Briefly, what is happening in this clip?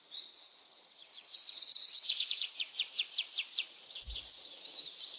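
Birds chirping over a steady high insect buzz.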